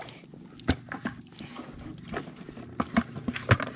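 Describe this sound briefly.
Footsteps in rubber waders splashing through shallow water over mud, with a run of sharp knocks and clicks.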